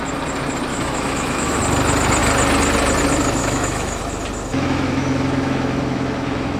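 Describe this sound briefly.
Diesel engines of large expedition camper trucks idling and running, heard in several clips joined by cuts.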